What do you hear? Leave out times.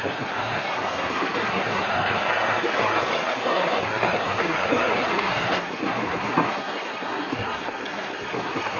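Calm river water, quiet.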